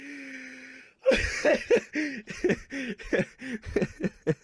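A man laughing hard into a close microphone: a held, strained note for about a second, then a rapid run of "ha" bursts, about four a second, each dropping in pitch and getting shorter toward the end.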